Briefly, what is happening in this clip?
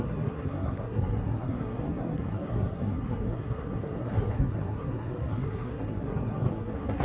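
Steady wind rushing over the microphone with rolling road rumble while riding along a paved cycle path.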